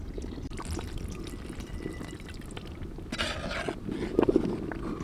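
Coconut milk trickling from a jug into a large metal pot of simmering rice dumplings, then a ladle stirring the thick mixture, with louder sloshes about three and a half and four and a half seconds in.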